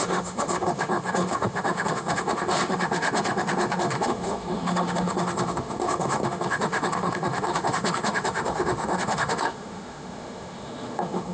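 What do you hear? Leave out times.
A 50p coin scraping the latex coating off a paper scratchcard in rapid back-and-forth strokes.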